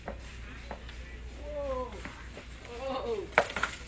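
Short exclamations from people nearby, then a sharp clack with a few smaller knocks near the end: a skateboard deck and wheels hitting a hard floor as the rider loses his balance and steps off.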